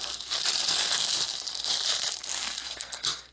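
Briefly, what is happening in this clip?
Small plastic parts packets being crinkled and handled.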